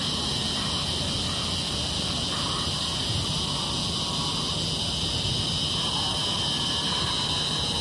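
Steady chorus of insects, a continuous high-pitched buzz that holds level without a break.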